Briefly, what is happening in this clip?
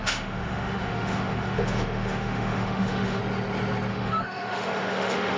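Lake ferry's engine running steadily while the boat lies berthed at the pier.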